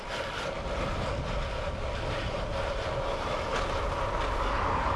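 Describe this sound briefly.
Wind rushing over a bike-mounted camera's microphone, with tyre and drivetrain noise from a road bike rolling along at speed.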